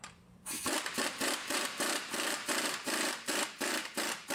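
Pneumatic impact wrench hammering on the wheel bearing's hub bolt, snugging it down before final torquing. It starts about half a second in and runs in rapid pulses, about four a second, then stops just before the end.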